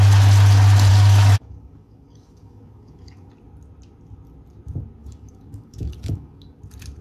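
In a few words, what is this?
kitchen utensils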